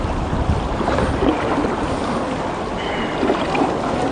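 River current rushing and splashing around a kayak held against the flow, with wind rumbling on the microphone.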